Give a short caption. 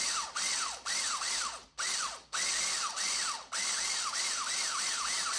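Electric mixer whipping cream and sugar in a bowl: the motor runs fast with a wavering whine and many brief dips.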